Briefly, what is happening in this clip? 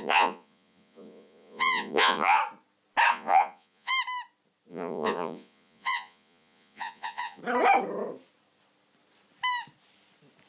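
A small dog barks in short bursts at a plush squeaky toy, which squeaks again and again in quick runs of short, high, even-pitched squeaks between the barks.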